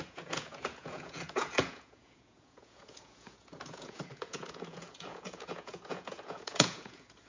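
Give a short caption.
Scissors cutting open a cardboard box: a run of irregular clicks and snips, with cardboard scraping and crinkling.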